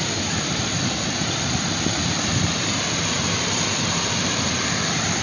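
Steady, even hiss of outdoor background noise, with no clear events in it.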